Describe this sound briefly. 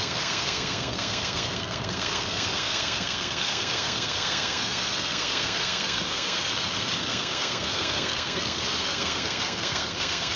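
Heavy tropical-storm rain with wind gusting and buffeting the microphone.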